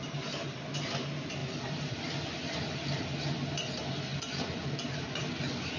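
A spatula stirring and scraping spice paste and tomatoes around an aluminium kadai, with short clicks of the spatula against the pan over a steady sizzle of the masala frying in oil.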